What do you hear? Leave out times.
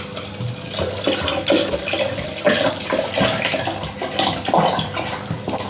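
Water poured from a plastic bottle into a glass blender jar over mint leaves, splashing unevenly as it fills.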